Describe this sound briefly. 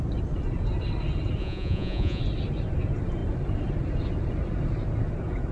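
Steady low rumble of wind buffeting the microphone by an open pond.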